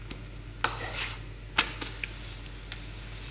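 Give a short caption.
Chapati cooking on a flat griddle (tawa): scattered light taps and scrapes as a wooden spatula presses and turns the bread on the pan.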